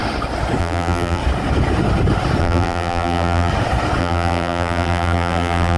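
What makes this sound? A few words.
reversing alarm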